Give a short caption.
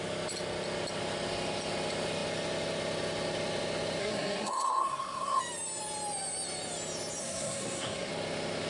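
Air motor of an air-over-hydraulic bottle jack pumping.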